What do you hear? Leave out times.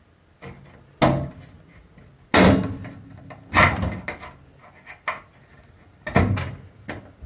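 Tumble dryer drum-support bearing pads being pushed onto the lugs of the dryer's sheet-metal front frame by hand: a series of separate clicks and knocks.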